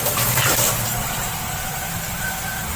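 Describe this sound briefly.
Batter-coated potato strips deep-frying in hot oil: a steady bubbling sizzle.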